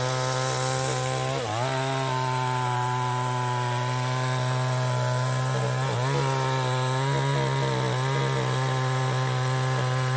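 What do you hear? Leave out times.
Chinese-made two-stroke chainsaw running at full throttle while cutting into a large mahogany trunk.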